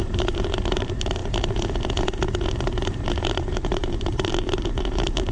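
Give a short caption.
Steady loud rumble of wind buffeting the microphone while riding along a wooden boardwalk, with a dense rattle of wheels rolling over the boards.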